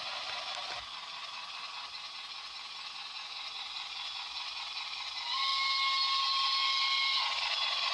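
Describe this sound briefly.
An O gauge model steam locomotive with onboard sound, an MTH SNCF 141P, running with its train along the track with a steady rolling clatter that slowly fades.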